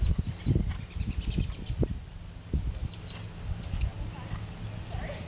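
A horse's hooves thudding on arena sand in a run of low thumps, with small birds chirping in short high notes.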